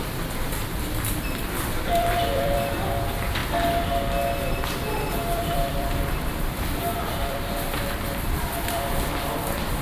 From the station platform to export direction
Xinfeng Township, Hsinchu County, Taiwan, 7 February 2017, ~13:00